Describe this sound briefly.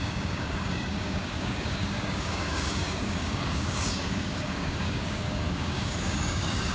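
Double-stack intermodal freight cars rolling past close by: a steady rumble of steel wheels on the rails, with wavering high wheel squeal running over it.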